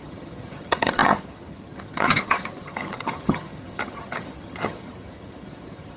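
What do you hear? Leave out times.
Tools and small objects being handled on a workbench.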